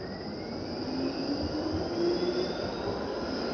Sound effects > Vehicles
Tram arrival and departure sequences including door chimes and wheel squeal. Wet city acoustics with light rain and passing cars. Recorded at Sammonaukio (19:00-20:00) using iPhone 15 Pro onboard mics. No post-processing applied.
Tram, urban